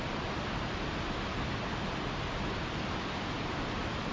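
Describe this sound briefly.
Waterfall plunging into a rocky pool: a steady, unbroken rush of falling water.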